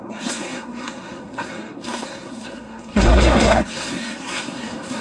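Low ambience inside a KTX-Eum passenger car with small rustles from a handheld phone. A bit past three seconds in comes a loud, short, breathy vocal burst right at the microphone, with breath buffeting it, from someone out of breath after running.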